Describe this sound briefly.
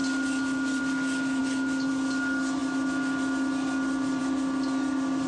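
Sandpaper on a sanding block rubbing back and forth over primed auto body panels, in quick repeated strokes, over a steady hum.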